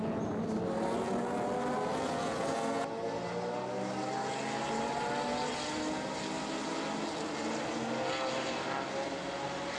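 A pack of race cars running hard together, several engines audible at once, their pitch climbing steadily as they accelerate. The sound changes abruptly about three seconds in.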